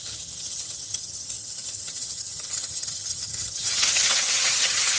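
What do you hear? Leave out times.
Broccoli sizzling in a hot wok, stirred with a metal spatula that scrapes and knocks against the pan now and then. The sizzle eases off gradually.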